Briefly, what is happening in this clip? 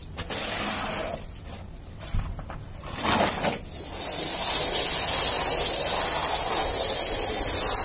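A squeegee dragged in short strokes across a wet carpet.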